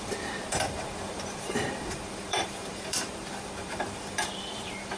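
Scattered light clicks and taps from the metal parts of a homemade hollowing rig being adjusted by hand: its threaded bar and wing nut are being set to raise the cutter a fraction. The sharpest clicks come about two and a half and three seconds in.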